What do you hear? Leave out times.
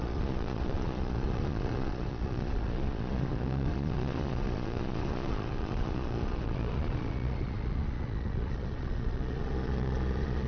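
Kawasaki Ninja 400's 399 cc parallel-twin engine pulling under way.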